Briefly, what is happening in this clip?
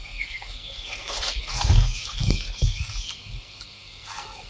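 Footsteps crunching over dry leaves, twigs and debris with dull thuds.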